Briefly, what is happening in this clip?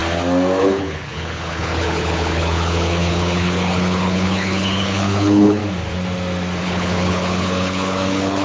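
Benelli TRK502's parallel-twin engine running on a chassis dyno with its stock exhaust and a modified airbox.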